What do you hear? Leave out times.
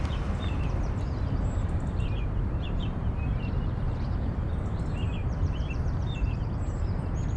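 Outdoor rural ambience: a steady background hiss with many small birds chirping and twittering throughout, plus short high buzzy trills now and then.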